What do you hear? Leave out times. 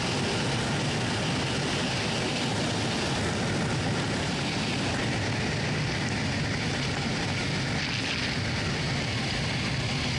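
Steady wind rushing over the camera's microphone at freeway speed, with the 2004 Yamaha YZF-R6's inline-four engine running under it.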